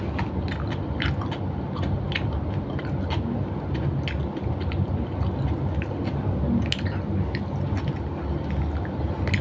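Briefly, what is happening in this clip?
A person eating close to the microphone, mostly a banana: chewing with many short, irregular mouth clicks, over a steady low background hum.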